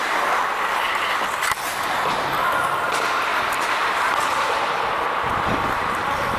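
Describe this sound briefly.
Live ice hockey play: a steady wash of skate blades scraping the ice and rink noise, broken by scattered sharp knocks of sticks and puck against the ice and boards, with players' voices calling in the distance.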